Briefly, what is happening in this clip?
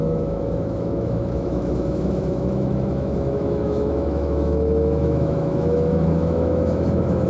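Modern passenger multiple-unit train running at speed, heard from inside the carriage: a steady rumble from the wheels on the track, with a droning motor note underneath.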